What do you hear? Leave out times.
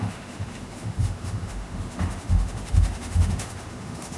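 Paintbrush scratching and dabbing against coarse fabric in short irregular strokes.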